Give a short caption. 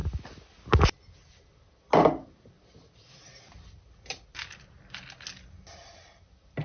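Tea being made with mug and teaspoon.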